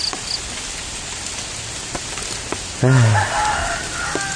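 Steady rain with scattered drip ticks. About three seconds in comes a brief, low, falling voice sound, followed by a faint drawn-out call that holds a few steady tones until near the end.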